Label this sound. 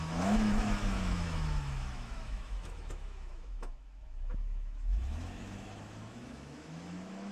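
car engine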